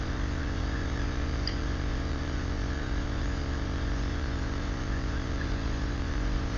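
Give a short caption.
Steady electrical hum and hiss from the recording's microphone and line.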